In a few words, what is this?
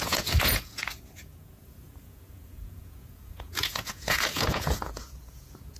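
plastic bag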